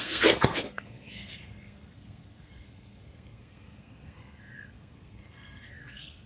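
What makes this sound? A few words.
birds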